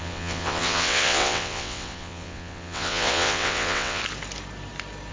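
A plastic scoop digging twice into a heap of solid tube ice, the ice tubes crunching and clinking against each other and the scoop. A few single clicks of ice follow, over a steady low hum.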